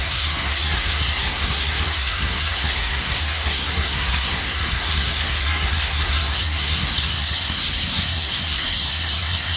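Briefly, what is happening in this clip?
Nissan Z sports car driving at speed: a steady, loud rush of wind, road and engine noise with no distinct gear changes or revving.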